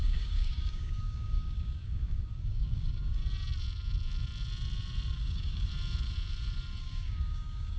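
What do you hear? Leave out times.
RC model autogyro's motor and propeller whining as it takes off and flies.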